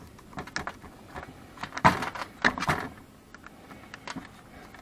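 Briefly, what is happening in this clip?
Worm-drive hose clamps clinking and a screwdriver working on them as rubber filler-neck hoses are fitted together on a sheet-metal bench: irregular small metallic clicks and rattles.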